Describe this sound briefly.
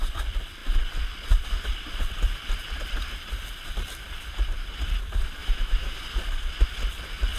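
Windsurf board sailing fast in about 16 knots of wind: water rushing and hissing along the board, with wind buffeting the microphone in a heavy low rumble.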